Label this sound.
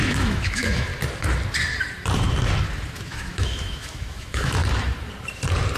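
ball bouncing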